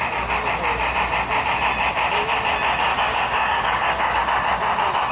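HO scale model of Strasburg Rail Road No. 90, a 2-10-0 steam locomotive, running along the layout with a fast, even pulsing chuff. The sound grows louder as the locomotive comes near.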